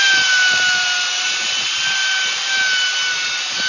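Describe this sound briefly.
Electric router running and cutting into wooden blocks: a steady high motor whine whose pitch sags slightly and recovers as the bit bites, over the hiss of the cut.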